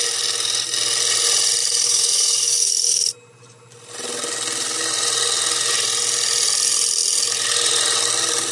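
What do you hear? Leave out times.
Negative rake scraper cutting the inside of a spinning ash bowl on a wood lathe, a continuous harsh scraping over the lathe's steady hum, lifted off briefly a few times.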